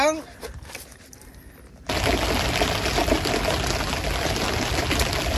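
Steady hiss of rain falling on the lake surface, starting abruptly about two seconds in, after the end of a man's shout and a moment of near silence.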